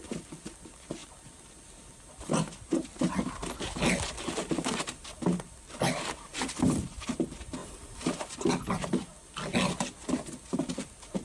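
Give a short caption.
Small puppy giving short, irregular barks and yips at its reflection in a mirror.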